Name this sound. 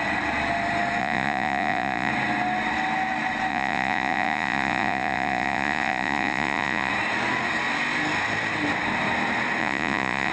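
race car engine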